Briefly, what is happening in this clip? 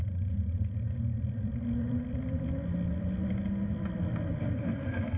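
Wind buffeting and road rumble on a handlebar-mounted camera's microphone while cycling, with scattered clicks and knocks from bumps in the path.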